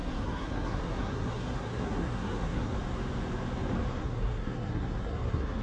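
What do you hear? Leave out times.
MSRTC bus diesel engine heard from inside the cab, with road noise.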